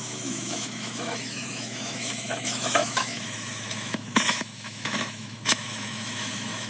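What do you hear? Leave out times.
Oxy-fuel cutting torch cutting through steel plate: a steady hiss and sizzle of the flame and molten metal.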